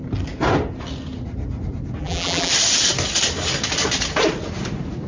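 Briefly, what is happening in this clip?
A few dull knocks.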